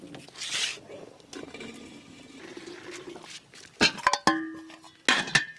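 Water rushing and splashing into an aluminium steamer pot. About three and a half seconds in, a quick run of sharp metallic clanks and clinks follows, then a couple more, as the pot's aluminium lid is handled and set on.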